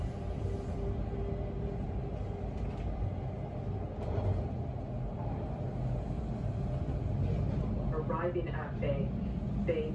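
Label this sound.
subway train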